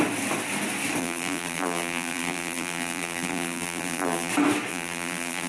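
Metal sauté pan being slowly swirled on a stainless-steel counter, off the heat, to work the cod kokotxas' gelatin into a pil-pil sauce: three light knocks and scrapes of pan on steel, the sharpest about four and a half seconds in, over a steady background hiss.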